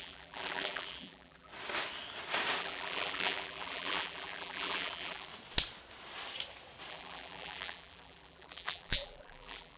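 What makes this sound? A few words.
rustling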